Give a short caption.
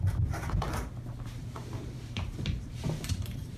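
Fingernails scratching and tapping a corrugated cardboard cat scratcher pad.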